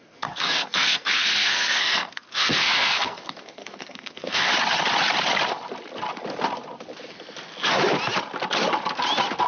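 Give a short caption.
Cordless drill spinning an ice auger down through lake ice in repeated short bursts, the bit grinding and crunching through the ice.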